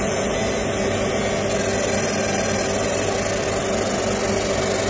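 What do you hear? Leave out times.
Laser engraving machine running while it engraves a brass Zippo lighter: a steady hiss with a low, even hum under it.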